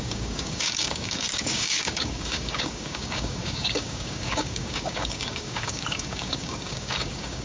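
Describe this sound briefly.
A mouthful of sub sandwich being bitten and chewed, close to the microphone.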